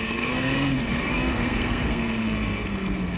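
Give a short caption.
Yamaha Banshee's twin-cylinder two-stroke engine being ridden hard, revving up and dropping back again and again as it accelerates through the gears.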